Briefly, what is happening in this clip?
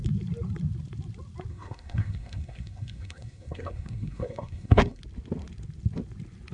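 Muffled underwater sound picked up by a phone held below the surface: a low rumble of moving water and bubbles, broken by many irregular clicks and knocks.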